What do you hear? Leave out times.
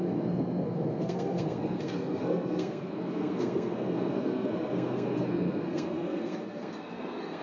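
Alstom Citadis 302 light rail tram heard from inside while it runs along the track, with a steady low rumble of wheels and running gear.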